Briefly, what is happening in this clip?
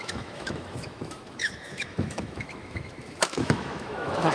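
Badminton rallies: racquets strike the shuttlecock in sharp, irregular cracks.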